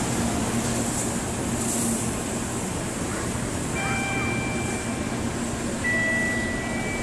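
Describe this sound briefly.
Shinkansen train moving slowly along a station platform.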